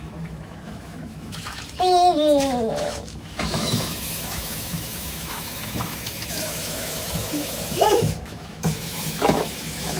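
A tap running at a sink. It comes on about three and a half seconds in and stops briefly near the end. Before it, a small child gives one drawn-out call that falls in pitch.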